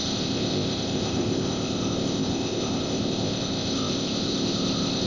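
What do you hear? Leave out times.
Airliner jet engines running steadily during an Airbus pushback on the apron, a constant low rumble under a high hiss.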